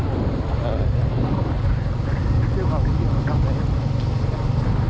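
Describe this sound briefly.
Steady low rumble of a vehicle travelling on a wet road, mixed with wind on the microphone.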